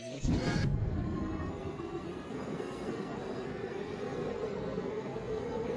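Subway train noise on an underground platform: a loud, steady rumble cutting in abruptly about half a second in, with a motor hum that slowly rises a little in pitch.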